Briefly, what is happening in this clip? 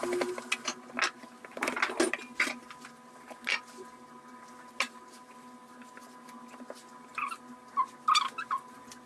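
Kitchen knife slicing a rolled log of date-filled dough and knocking against the plastic work mat: scattered sharp clicks and taps.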